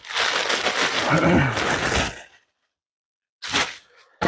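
Loud crinkling, rustling handling noise close to the microphone for about two and a half seconds, then two brief sounds near the end.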